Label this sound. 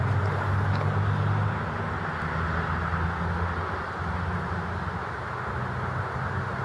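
traffic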